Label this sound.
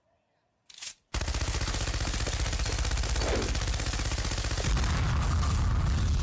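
machine gun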